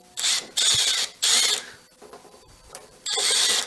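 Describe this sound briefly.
Cordless drill-driver running in several short whirring bursts as it backs out a sheet-metal screw from a freeze dryer's back panel.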